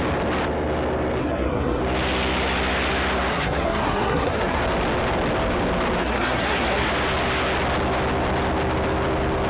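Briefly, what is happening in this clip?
Paramotor engine and propeller running steadily in flight, very loud and close, its drone holding a near-constant pitch that drifts only slightly.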